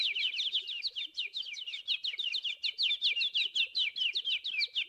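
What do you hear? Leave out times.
A bird chirping.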